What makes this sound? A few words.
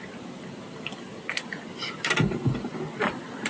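fishing tackle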